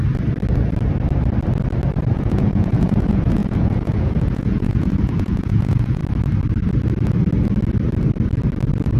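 Steady wind rush on the microphone of a moving motorcycle, over the bike's engine and road noise, riding through a road tunnel.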